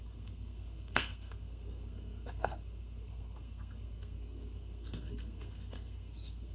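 Small plastic screw-top lid being twisted off a little container of salt: faint handling with two sharp clicks about a second and a half apart, then a few lighter ticks.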